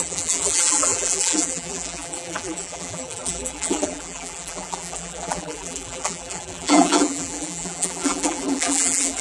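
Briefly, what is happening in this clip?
Boiled macaroni and its water tipped from a nonstick pan into a steel colander in a sink: several short bursts of pouring water and knocks of pan and colander, between quieter stretches of faint hiss.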